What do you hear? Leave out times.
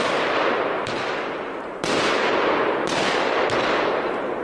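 Jorge Solar firework battery, a 25-shot cake of 30 mm gold-palm shells, firing in sequence.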